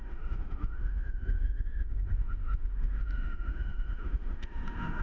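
Wind buffeting the microphone of an onboard camera on a steel roller coaster in motion, a heavy low rumble throughout. Over it, riders scream in long high cries that waver and break off, the loudest twice, about half a second in and near the end.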